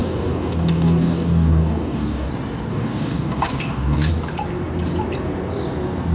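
Marvel Mystery Oil pouring and dripping from a bottle through the spark plug holes into the cylinders of a seized Mitsubishi 4G63 engine, with a few light clicks. The oil is filling the cylinders to soak the rusted pistons free.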